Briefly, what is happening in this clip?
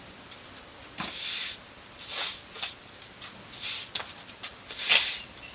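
A person moving about in rubber clogs on a concrete floor.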